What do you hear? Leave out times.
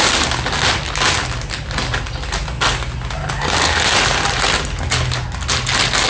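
Thin clear plastic bag crinkling and rustling on and off as kittens crawl inside it and paw at it, in irregular bursts.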